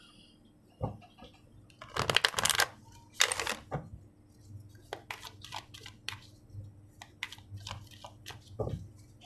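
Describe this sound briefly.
Deck of oracle cards being shuffled.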